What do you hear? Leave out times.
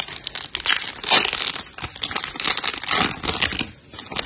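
Trading-card packaging being crinkled and torn by hand: a few light clicks.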